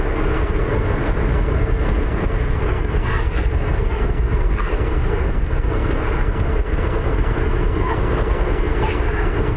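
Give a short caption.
Steady rumble of a moving vehicle's engine and wind on the microphone.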